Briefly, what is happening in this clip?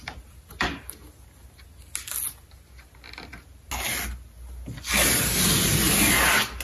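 Paper wallpaper border being peeled and torn off a wall panel, in several long ripping stretches with a few sharp clicks between.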